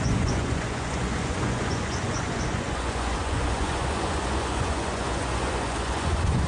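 Flooded Schmutter river rushing past and churning under a low footbridge, a steady rushing water noise. Wind buffets the microphone with low thumps right at the start and again near the end.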